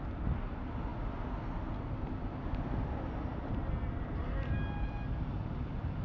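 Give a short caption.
Wind rushing over a bicycle-mounted action camera's microphone while riding, with city car traffic running alongside.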